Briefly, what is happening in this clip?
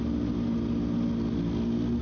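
Honda CB650R's inline-four engine idling steadily just after a cold start, breathing through an aftermarket Orion Shorty exhaust.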